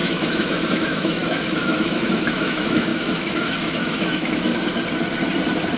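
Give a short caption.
Steady sound of running water from a saltwater reef aquarium's water circulation, fairly faint.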